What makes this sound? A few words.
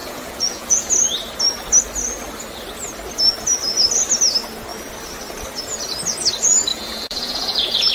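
songbird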